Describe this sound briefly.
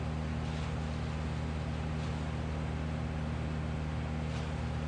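Farm tractor's diesel engine running steadily at a constant speed.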